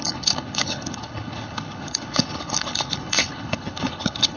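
Small wet-wipe sachet from a screen-protector kit being crinkled and torn open by hand: scattered crinkles and sharp ticks, the loudest about three and a half seconds in.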